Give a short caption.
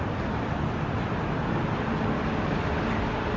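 Steady low rumble of city road traffic, an even background noise with no distinct events.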